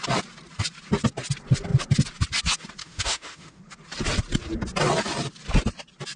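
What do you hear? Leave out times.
Rubber grout float scraping over ceramic wall tiles, pressing Mapei Flex Color CQ grout into the joints: a dense run of scrapes with many small knocks.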